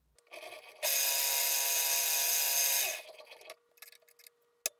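Manual vertical milling machine with its spindle running: a loud steady machine noise for about two seconds, then a quieter steady hum, with a few light clicks in the second half.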